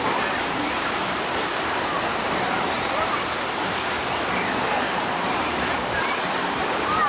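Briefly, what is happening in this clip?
Steady rush of breaking whitewater in a wave pool, with faint voices of swimmers in the background.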